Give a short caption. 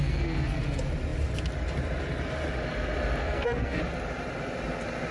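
Car engine and road noise from inside a moving car on a rough, unfinished road, the engine note rising and falling as it drives and turns.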